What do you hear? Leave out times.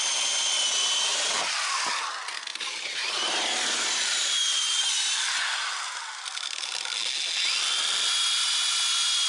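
Corded electric drill running: a quick blip.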